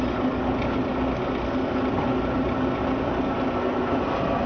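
Volvo semi-truck's diesel engine running steadily at low revs, heard from inside the cab as an even hum with a constant low tone.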